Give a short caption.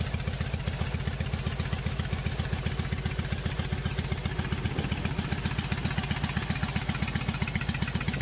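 2003 Yamaha XVS1100 V Star's air-cooled V-twin engine idling steadily, with an even pulsing exhaust beat.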